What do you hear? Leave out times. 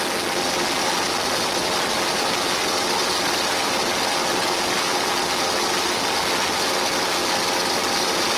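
Steady engine drone with a broad hiss, like a motor running at constant speed; its tone shifts slightly a few times.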